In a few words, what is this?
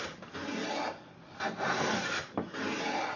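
hand plane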